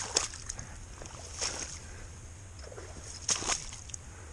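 Hooked steelhead splashing and sloshing in shallow water at the bank: a few short splashes, two near the start, one in the middle and two close together near the end, over a low steady rumble.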